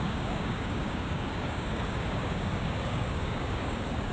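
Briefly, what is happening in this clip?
Floodwater of a swollen creek rushing over rocks, a loud, steady roar of water.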